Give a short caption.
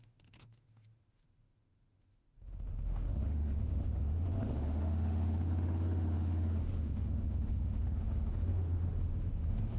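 A few faint clicks from hand work on a pedal clip.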